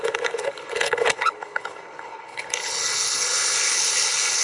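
Hand-pumped hydraulic crimping tool clicking as it presses a copper lug onto 1/0 gauge cable, with one sharp snap about a second in. From about three seconds in, a heat gun blows with a steady hiss.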